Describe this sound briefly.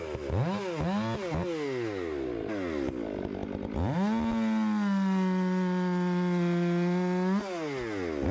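STIHL MS 500i fuel-injected two-stroke chainsaw cutting into a red oak log.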